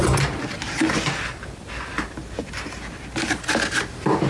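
A small cardboard putty box being handled in the hands: light scraping and rustling of card, with a few sharp taps and knocks near the end as it is set onto a stack of similar boxes.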